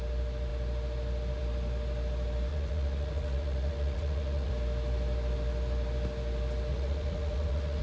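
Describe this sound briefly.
Jet airliner cabin noise while taxiing.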